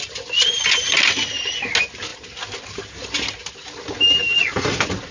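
Hollow bamboo poles knocking and clacking against each other as they are fitted into a bamboo frame, in a cluster of sharp knocks about half a second in. There are also two high whistling tones, one about half a second in and a shorter one near the end.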